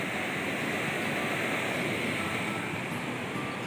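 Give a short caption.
Very loud, steady rushing of a swollen, silt-laden river in flood, its turbulent water churning below a bridge. The flood comes from a dam releasing its water.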